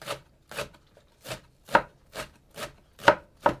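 Kitchen knife chopping green onions on a wooden cutting board: a steady series of sharp knocks, about two a second, two of them louder than the rest.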